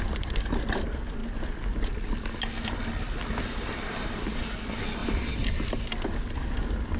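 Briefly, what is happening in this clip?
Transition Spur mountain bike ridden along a dirt and rock trail. Heavy wind rumble on the microphone runs under constant tyre noise and many quick clicks and rattles from the bike over roots and rocks.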